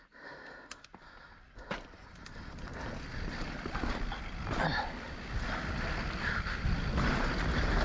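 Mountain bike riding down a dirt downhill trail: tyres rolling and the bike rattling over the ground. The noise grows steadily louder from about two seconds in as the bike picks up speed.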